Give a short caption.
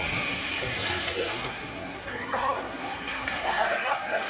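Indistinct voices of spectators echoing in an indoor ice rink during a youth hockey game.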